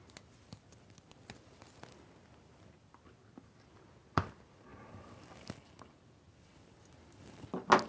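Hand-stitching a leather sheath: small clicks and rustles as a stitching needle is worked back through the leather and drawn out with pliers. There is a sharp knock about halfway through and a louder, brief knock near the end.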